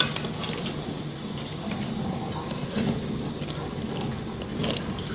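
Metal ladle scraping and clinking against a stainless-steel pot of hot boiled crabs, with one sharp clink about half a second in, over a steady hiss.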